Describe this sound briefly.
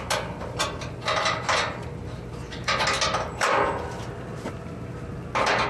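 Irregular bursts of clattering and scraping from hard parts being handled and fitted by hand in a riding lawn mower's engine bay.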